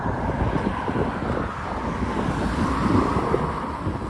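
Wind buffeting the microphone over road-traffic noise, with a car swelling past about three seconds in.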